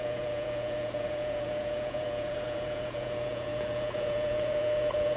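WWV shortwave time signal from the Heath GC-1000 clock's speaker. A steady high beep marking the top of the minute ends just after the start. Then a steady lower tone runs on, broken by a short tick once a second, over a faint hum.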